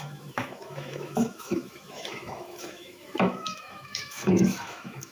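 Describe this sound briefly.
Close-up mouth sounds of eating goat meat and soft millet dhido by hand: chewing with a handful of short wet smacks spread through, and a few brief murmured words between bites.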